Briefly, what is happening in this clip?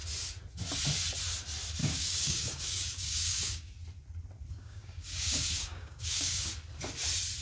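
Hand scrubbing of a white gas stovetop.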